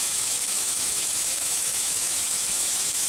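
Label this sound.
frying food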